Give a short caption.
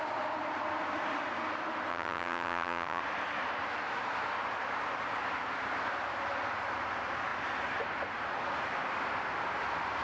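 Steady, loud road traffic noise from cars on a main road, over the diesel engines of excavators and a dump truck at work.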